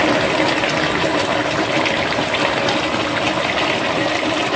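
Pork afritada, pork and vegetable stew in tomato sauce, simmering in a pan: the thick sauce bubbles steadily with many small pops.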